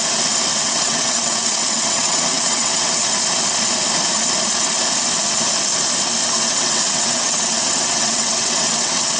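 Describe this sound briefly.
Cessna Citation Sovereign's Pratt & Whitney Canada PW306C turbofan engines idling with the jet standing still: a steady rushing hiss with a high, unchanging whine.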